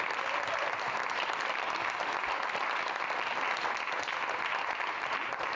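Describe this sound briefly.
Audience applauding: many people clapping at once, a dense, steady clatter of hands.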